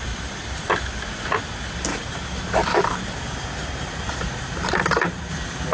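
Metal hand tools clicking and clinking against each other and the wooden insert as a pair of pliers is handled and set back in the tool box: a few separate sharp knocks, then two quick clusters in the second half, over a low steady rumble.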